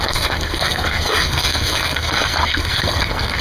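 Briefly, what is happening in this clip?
A pack of beagles wading through shallow swamp water, splashing and sloshing irregularly.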